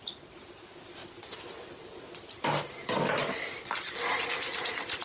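A sharp click about two and a half seconds in, then soft, scratchy rubbing of hands working facial cleanser between the palms.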